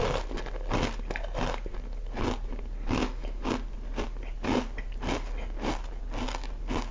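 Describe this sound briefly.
Close-up crunching and chewing of oranda, a hard, syrup-coated puffed snack: a steady run of sharp crunches.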